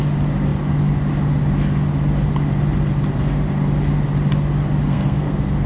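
Steady low background hum with a faint hiss, unchanging throughout.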